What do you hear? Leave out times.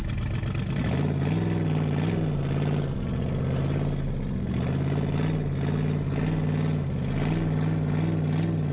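Turbocharged Hemi V8 of a street truck, heard from inside the cab while driving, running at low revs with a steady hum.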